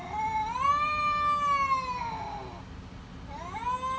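A domestic cat giving two long, drawn-out meows, each rising and then falling in pitch; the second begins near the end.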